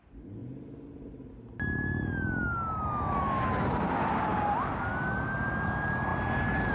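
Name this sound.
siren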